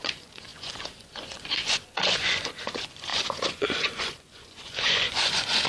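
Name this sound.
stirring dough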